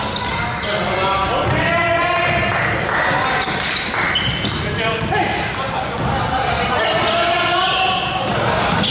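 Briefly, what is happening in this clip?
Basketball bouncing on a hardwood gym court during a game, with players' voices calling out, all echoing in a large indoor hall.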